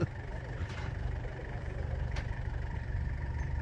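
An engine idling steadily, a low even hum, with one short click about two and a half seconds in.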